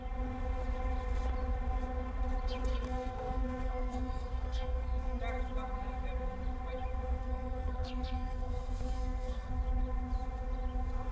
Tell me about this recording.
(Winter, Birds, Pipes, binaurals)